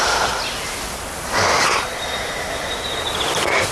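A woman sniffling while crying, a breathy sniff about one and a half seconds in and a sharper one near the end, over faint outdoor background hiss.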